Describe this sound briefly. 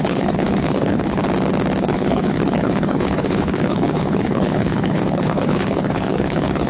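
High-wing bush plane's engine and propeller droning steadily in flight, heard from inside the cabin.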